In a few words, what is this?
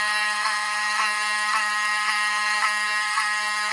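fire alarm horn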